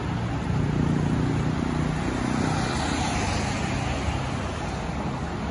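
Scania K230UB city bus's five-cylinder diesel engine running as the bus pulls away from the stop, with the hiss of traffic on a wet road behind it that swells about two and a half seconds in.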